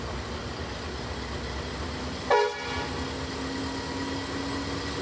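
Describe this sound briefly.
Pacific National NR-class GE diesel-electric locomotives running steadily as they pull slowly past with a freight train.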